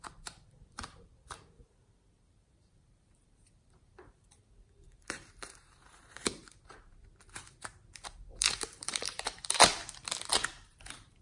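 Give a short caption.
Plastic piping bags of soft clay crinkling and crackling as fingers squeeze and work them, in two long spells with a brief near-silent pause between, and single clicks and soft tearing as the clay is pulled out.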